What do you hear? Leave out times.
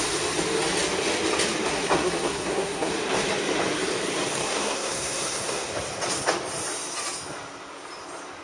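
Toyama Chiho Railway 16010-series electric express (former Seibu Red Arrow) pulling away from the platform: its motor whine rises as it accelerates.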